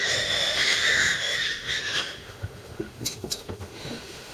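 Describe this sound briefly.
Cries from a tiger's attack on a wild boar.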